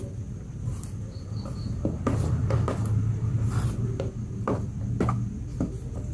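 Wooden spatula stirring thick martabak batter in a plastic tub, with irregular scraping knocks against the tub's sides, over a low steady hum.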